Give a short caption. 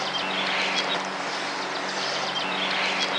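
Shallow river current rushing over a stony bed, close around the wading angler's legs, with a steady low hum underneath.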